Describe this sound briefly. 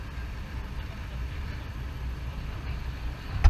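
A vehicle engine rumbles low and steady.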